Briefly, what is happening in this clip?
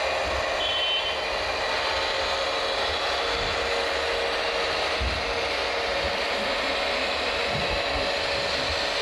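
Radio-controlled scale Fendt 1050 model tractor driving, with a steady mechanical hum and whine under an even wash of noise.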